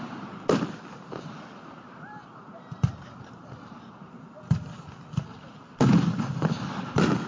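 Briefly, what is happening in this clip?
Aerial fireworks shells bursting: a string of sharp bangs, each trailing off in a short rumble.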